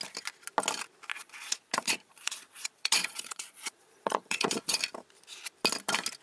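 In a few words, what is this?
puzzle pieces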